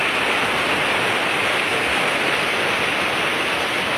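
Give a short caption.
Steady rushing of a swollen, fast-flowing flood river, an even noise without pauses.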